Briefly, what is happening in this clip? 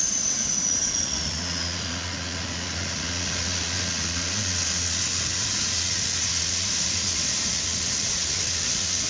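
Three-car 'Jumbo' diesel railcar set pulling away and passing.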